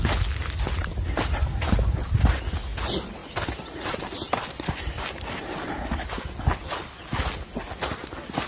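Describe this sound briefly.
Footsteps on a sandy, rocky trail at a walking pace: a steady run of irregular short scuffs and clicks.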